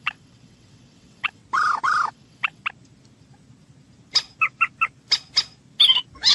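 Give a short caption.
Common moorhen calling: short, sharp notes repeated in quick runs of several at a time, over and over, with a few longer calls in between.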